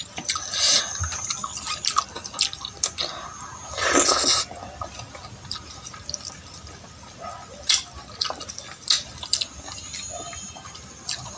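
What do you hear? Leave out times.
Close-miked eating by hand: wet squishing as fingers mix rice and dal in a steel plate, and chewing with many short sticky mouth clicks and smacks.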